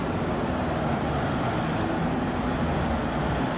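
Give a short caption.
A convoy of cars and SUVs driving past on a road, with engine and tyre noise throughout.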